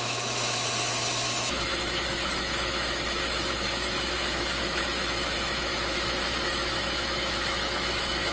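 A worn 1935 South Bend lathe running steadily while its cutting tool turns a bar of aluminium. The tone of the machine changes abruptly about one and a half seconds in.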